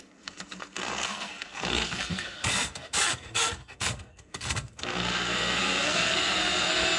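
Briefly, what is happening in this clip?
Irregular knocking, clattering and water splashing as a bucket and drain parts are handled.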